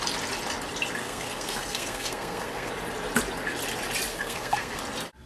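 Kitchen tap running into a stainless steel bowl of water as raw beef short ribs are rinsed by hand, with a few light knocks. The water sound stops suddenly just before the end.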